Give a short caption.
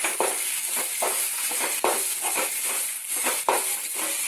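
Snail meat frying with masala in a metal pan, a steady sizzle throughout.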